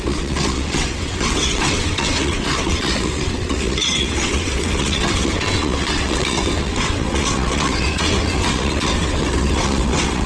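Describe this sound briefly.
Freight cars of a passing train rolling by: a steady low rumble of steel wheels on rail with frequent clicks and clanks over the rail joints.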